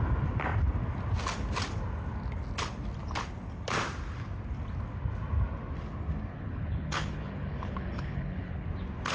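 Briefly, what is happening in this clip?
Honour guard drill: sharp, irregularly spaced clacks of rifles being handled and struck and boots stamping, about a dozen in all.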